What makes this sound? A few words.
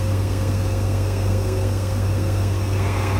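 hum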